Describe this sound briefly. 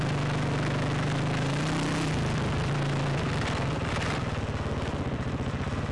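Dirt bike engine running steadily under the rider, heard from a helmet-mounted camera with a heavy rush of wind noise.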